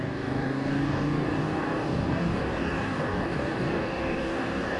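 Trail motorcycle's engine running steadily while riding, heard from the bike with a constant hiss of wind noise; the engine note climbs a little over the first two seconds, then holds.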